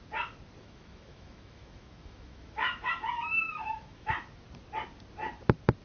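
A dog barking in short yaps, several in a row with a longer run of calls around the middle, followed by two sharp clicks near the end.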